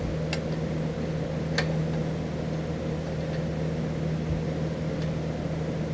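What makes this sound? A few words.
machine hum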